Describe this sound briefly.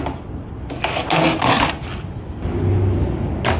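Sharp plastic clicks and knocks of a hard plastic carrying case being handled, its latches snapped and lid opened.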